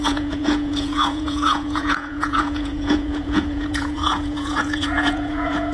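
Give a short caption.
Freezer frost crunching and crackling in quick, irregular clicks, over a steady low hum.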